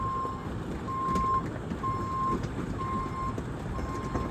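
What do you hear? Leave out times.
Detroit DD15 six-cylinder diesel of a Freightliner SD122 tri-axle dump truck running as the truck manoeuvres.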